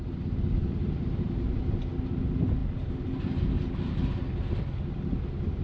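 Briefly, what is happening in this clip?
An engine running steadily at a constant speed, with a deep, even hum.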